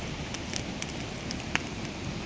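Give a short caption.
Light rain pattering: a steady hiss with scattered soft taps.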